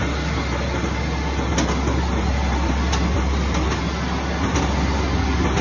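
Single-phase combined rubber roller rice mill running steadily: a constant mechanical drone with a low hum underneath.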